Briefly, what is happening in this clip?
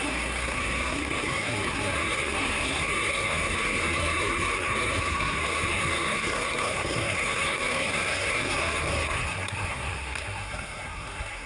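Go-kart engine running under race load, heard from a helmet-mounted camera, its pitch rising and falling as the kart accelerates and lifts through corners.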